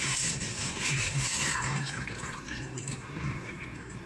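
Freshly washed, wet rice and its water spilling from a metal pot into a clay baking dish, in an irregular watery trickle that is louder at first and fades toward the end.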